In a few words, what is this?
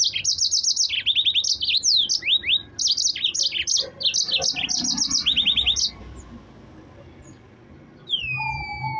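canary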